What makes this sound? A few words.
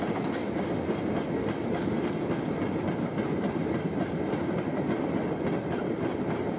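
freight train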